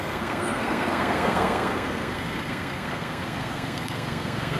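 Steady rushing outdoor background noise that swells about one and a half seconds in, with a single sharp click near the end.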